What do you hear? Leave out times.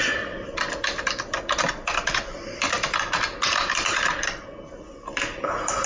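Typing on a computer keyboard: quick runs of keystrokes, a password being entered again after a failed login.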